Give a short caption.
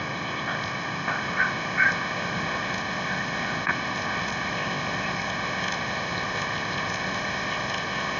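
Evening outdoor wildlife ambience.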